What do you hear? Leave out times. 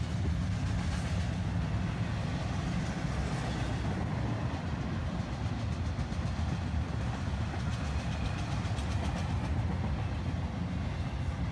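Double-stack intermodal freight cars rolling past: a loud, steady rumble of steel wheels on rail, laced with fast clicking and clatter.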